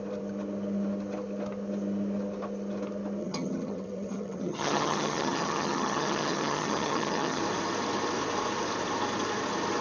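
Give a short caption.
Hoover Optima OPH714D washing machine in its pre-wash.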